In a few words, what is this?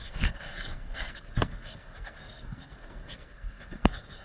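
fish splashing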